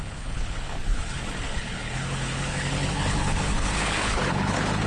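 Ford Ranger pickup's engine running, a steady low hum that comes up about two seconds in, with a single knock late on.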